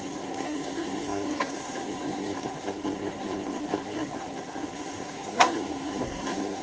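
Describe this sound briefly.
Beko WMA510 washing machine in its pre-wash.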